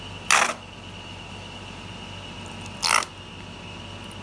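Tomato sauce squirted from a bottle into a bowl: two short sputtering squirts about two and a half seconds apart, over a steady background hum.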